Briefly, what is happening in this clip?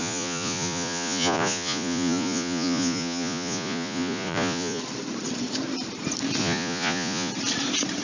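Woven plastic sack rustling as hands grip and fold it.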